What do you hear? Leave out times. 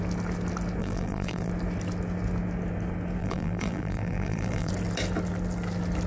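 Green masala paste frying in oil in a pan, bubbling and sizzling as it cooks down until the oil separates at the sides, with a few sharp pops and clicks; a steady low hum runs underneath.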